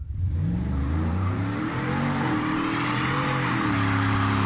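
V8 engine of a lowered GMC Sierra pickup with long-tube headers, running loud through its exhaust. Its pitch rises in the first second, it swells twice with short throttle blips, and it then holds a steady note.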